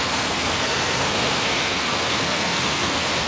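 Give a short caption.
Creek waterfall tumbling over rocks and logs: a steady, unbroken rush of falling water, heavy in hiss.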